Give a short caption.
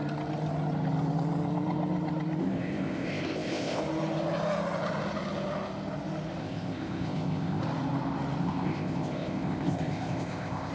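Banger-racing cars' engines running hard as a pack races round an oval, several engines heard at once with their pitches rising and falling.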